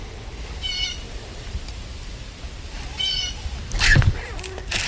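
Two short mewing calls, about two seconds apart, then a loud sudden thump and swish as a baitcasting rod is jerked back to set the hook, with a burst of rushing noise near the end.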